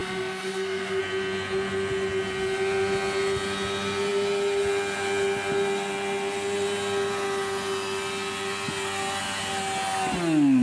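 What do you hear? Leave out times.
Sport-bike engines held at high, steady revs during burnouts.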